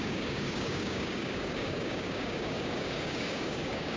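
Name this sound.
surf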